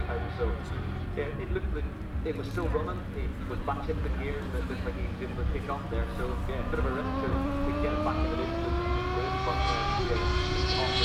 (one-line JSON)
{"title": "Silverstone Circuit, Towcester, UK - british motorcycle grand prix 2021 ... moto two ...", "date": "2021-08-27 10:55:00", "description": "moto two free practice one ... maggotts ... dpa 4060s to Zoom H5 ...", "latitude": "52.07", "longitude": "-1.01", "altitude": "158", "timezone": "Europe/London"}